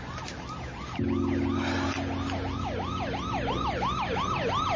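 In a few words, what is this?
siren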